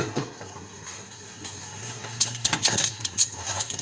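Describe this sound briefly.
Things being moved around in an open refrigerator: knocks and clicks of plastic containers and bottles being shifted on the shelves.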